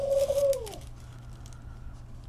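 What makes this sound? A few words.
dove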